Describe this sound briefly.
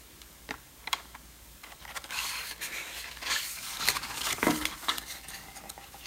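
Paper pages of a hardcover picture book being handled and turned: faint rustling and a few light taps.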